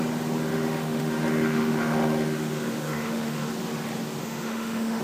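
A steady, low mechanical hum made of several held tones, with a faint hiss rising and falling over it.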